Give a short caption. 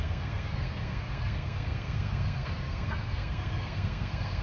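Steady low rumble and hiss of an airliner's jet engines at taxi idle as it turns on the runway, mixed with passing road traffic.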